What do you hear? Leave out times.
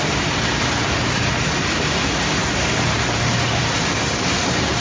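Imanpack Moonlight PBB horizontal flow-wrapping machine running, conveying and film-wrapping foam clamshell containers: a steady mechanical running noise with a low hum that swells and fades, and scattered clicks.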